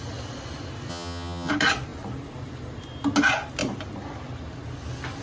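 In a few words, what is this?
spatula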